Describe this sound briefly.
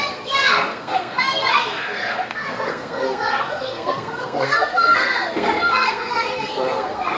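Children's voices, playing and chattering, mixed with continuous talking.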